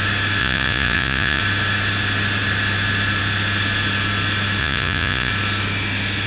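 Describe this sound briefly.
Rotax 912 iS Sport four-cylinder boxer engine and propeller of an F6 Hydran light aircraft in flight, heard inside the cockpit as a steady, even drone.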